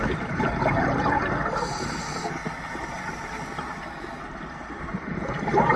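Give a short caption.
Scuba diver breathing underwater through a regulator.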